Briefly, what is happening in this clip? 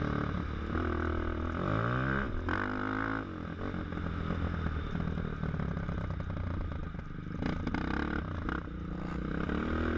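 Racing ATV engine heard from on board, running hard, its pitch climbing again and again as the rider accelerates out of turns and through the gears.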